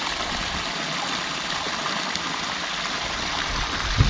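Water running steadily along a drainage ditch, pumped out of a flooded pond, with a few low knocks near the end.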